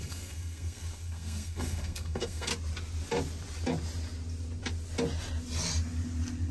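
Steady low hum inside a moving cable car gondola, with several sharp knocks and clicks through the middle, three louder ones about a second apart.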